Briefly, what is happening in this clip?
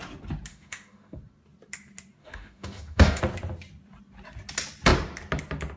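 Drawers being pushed shut by a dog.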